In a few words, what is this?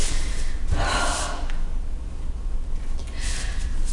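sigh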